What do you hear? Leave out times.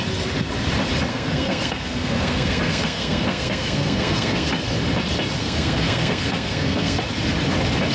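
Loaded freight train rolling past, its wagon wheels clattering steadily over the rail joints with a continuous rumble.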